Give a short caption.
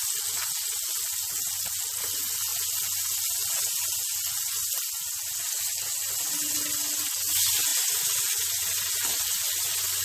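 Marinated chicken pieces sizzling in hot butter and oil in a frying pan, the sizzle growing louder in steps as more pieces go in.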